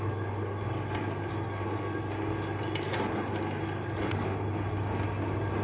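Electric meat grinder running with a steady motor hum while it grinds chocolate bars, with a few sharp clicks about three seconds in.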